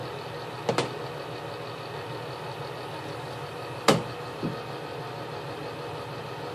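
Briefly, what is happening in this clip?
Small hard knocks of plastic bath toys handled against hard surfaces.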